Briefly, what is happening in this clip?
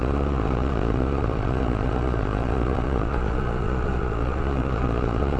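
Honda Rebel 1100 DCT motorcycle's 1084 cc parallel-twin engine running steadily.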